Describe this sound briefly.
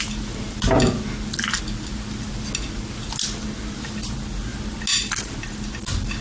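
Raw beef chunks being set down by hand into a cooking pot on top of pieces of beef fat: a series of soft, wet thuds and clicks.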